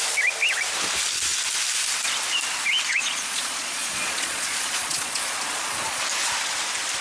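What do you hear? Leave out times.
Open-air natural ambience.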